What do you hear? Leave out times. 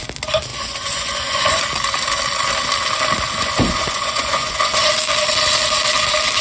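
Salmon fillet sizzling in hot oil in a nonstick frying pan, with scattered crackles and pops.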